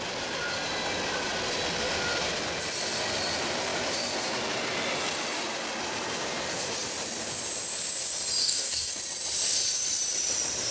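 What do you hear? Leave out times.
CSX freight train of boxcars and tank cars passing at high speed: a steady, loud running noise from the wheels and cars, with high-pitched wheel squeals that come and go and occasional sharp clacks over the rail joints.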